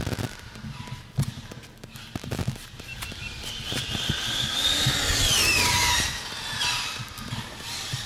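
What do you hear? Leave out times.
ARRMA Infraction RC truck's electric motor and drivetrain whining as it runs.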